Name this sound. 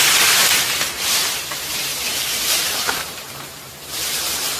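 rustling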